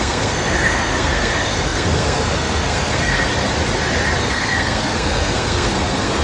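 Steady rushing outdoor background noise, with a few faint high chirps a second or two apart.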